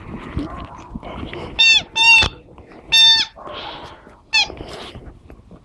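Rubber chicken squeaky toy squawking four times as a dog bites down on it, the first two close together and the last one short, with rustling between the squawks.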